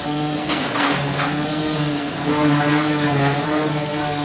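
A machine running with a steady, pitched hum, with a few short hissing bursts about a second in.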